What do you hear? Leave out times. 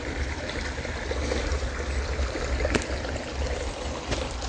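Shallow creek water trickling steadily over rocks.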